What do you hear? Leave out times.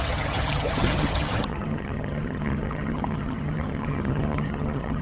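Shallow river riffle rushing steadily over stones, with a couple of brief sharp knocks.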